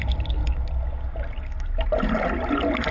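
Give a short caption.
Underwater sound of water rushing past a GoPro housing as it is towed, with a steady low rumble and, early on, a faint gliding whine of the towing boat's engine.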